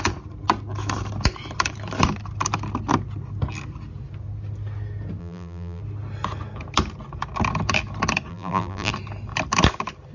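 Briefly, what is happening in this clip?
Irregular clicks, taps and rattles of an Andersen Narroline window's plastic side jamb liner being pulled and worked out of the frame by hand, with a low steady hum underneath.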